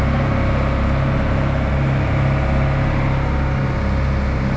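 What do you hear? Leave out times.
Passenger ferry's engine running steadily under way, with water rushing along the hull.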